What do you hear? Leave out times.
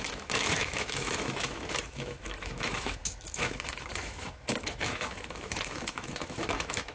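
Costume jewelry clinking and rattling as pieces are handled and sorted: a dense, irregular run of small clicks of beads and metal against each other and the table.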